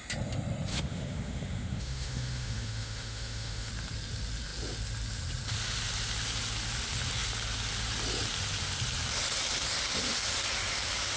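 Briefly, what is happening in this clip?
Pork slices sizzling and frying on a hot griddle pan over a gas camping burner.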